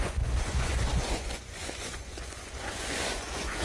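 Wind buffeting the microphone as a low rumble, strongest in the first second, with faint rustling from a plastic sack being handled.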